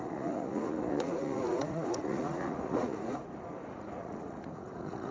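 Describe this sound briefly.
Dirt bike engine revving up and down constantly as it is ridden, with a few sharp knocks from the bike over rough ground.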